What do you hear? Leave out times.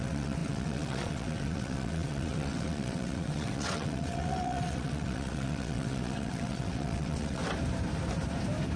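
Steady low rumble of a marine engine with a thin steady hum over it, and sharp clicks now and then.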